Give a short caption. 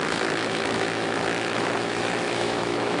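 Motorcycle engine running while riding downhill, with road and wind noise throughout.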